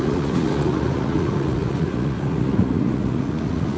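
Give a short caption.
Slitter scorer machine for corrugated cardboard running, a steady low mechanical drone with no break or change.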